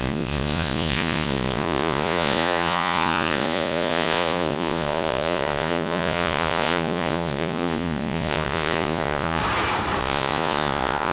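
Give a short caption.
McLaren 720S twin-turbo V8 under hard acceleration, revs climbing and dropping back in steps as it shifts up through the gears, over several separate runs.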